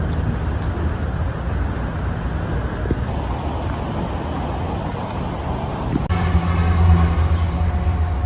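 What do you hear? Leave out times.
Road traffic on a multi-lane expressway: a steady noise of cars driving past.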